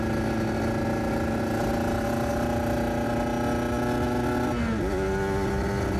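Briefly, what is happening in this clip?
Kawasaki Ninja RR 150's two-stroke single-cylinder engine running steadily under way, heard from the rider's seat.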